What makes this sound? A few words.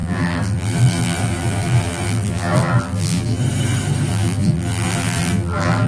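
blowing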